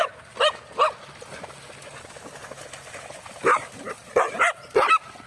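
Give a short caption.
Dog barking in play.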